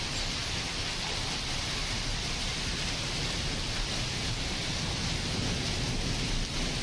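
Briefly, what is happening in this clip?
Heavy rain mixed with hailstones falling on a flat concrete rooftop and the water pooled on it, a steady loud hiss and patter.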